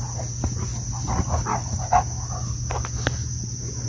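Steady high-pitched drone of insects in a grass pasture, with soft rustling through the grass and a brief louder knock about two seconds in.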